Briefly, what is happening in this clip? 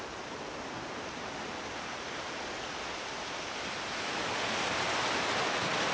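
Small birds chirping and calling.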